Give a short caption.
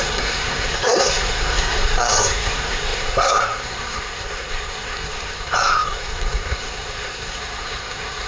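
Steady rain falling.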